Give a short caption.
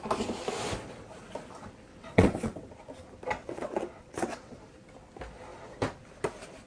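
Cardboard packing inserts being pulled off a laptop and put aside: irregular knocks, scrapes and rustling of cardboard and packing sheet.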